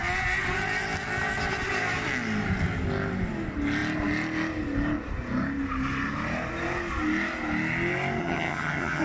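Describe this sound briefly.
Drift cars sliding in circles, their engines revved hard and rising and falling in pitch over and over, with tyres squealing as they spin.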